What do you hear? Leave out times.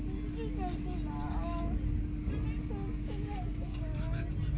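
Cabin noise inside a slow-moving Vande Bharat express train: a steady low rumble with a constant hum, under background chatter from other passengers.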